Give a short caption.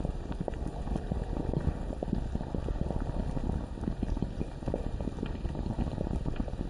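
Bubbling lava: a low, continuous bubbling with dense small pops and a few louder pops now and then.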